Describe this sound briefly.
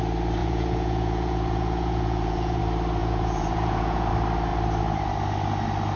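A motor vehicle's or machine's engine running.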